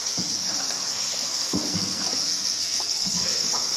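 Water trickling and splashing in a cave, with scattered small drips and splashes, under a steady high-pitched hiss.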